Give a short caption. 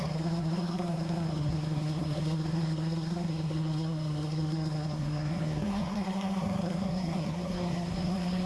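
Blade 350 QX quadcopter's electric motors and propellers buzzing steadily, heard up close from its onboard camera.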